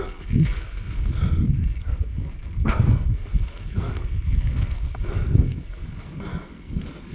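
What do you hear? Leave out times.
Mountain bike descending a loose dirt road: tyres rolling over dirt and gravel, with frequent clicks and knocks from the bike rattling over bumps.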